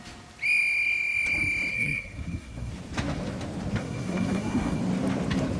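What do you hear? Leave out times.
Signals at a vintage tram stop.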